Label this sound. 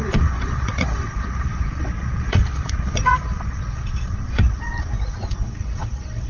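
knocking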